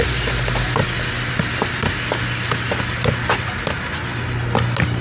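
Soccer ball being juggled off foot and knee: about ten short thuds at uneven spacing, over a steady low hum.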